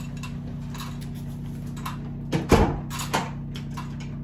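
Front door clicking and then shutting with a knock a little past halfway, with a smaller knock just after, over a steady low hum.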